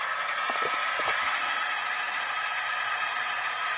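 Model GE Gevo diesel locomotive with a Tsunami sound decoder, its diesel engine sound played through the model's small speaker with little bass, over the whir of the model's drive as it rolls along the track.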